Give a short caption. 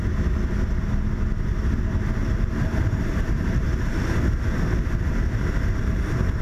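Snowmobile engine running steadily while the sled drives along a trail, with heavy wind rumble on the helmet-mounted microphone.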